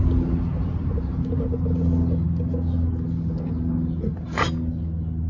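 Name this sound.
mechanical hum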